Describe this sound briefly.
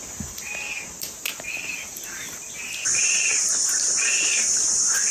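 Outdoor rural ambience.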